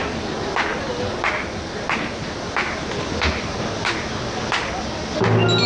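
Drumsticks clicking out a steady tempo, about three sharp clicks every two seconds, a count-off that keeps time for the marching band. Near the end the full band comes in, loud, with sustained brass chords.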